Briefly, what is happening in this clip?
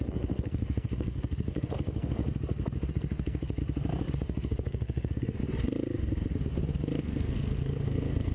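Kawasaki KLX dirt bike's single-cylinder four-stroke engine running, its revs rising and falling as the rider works the throttle along the trail. Clattering and scraping from the bike bouncing over ruts, with a couple of sharp knocks.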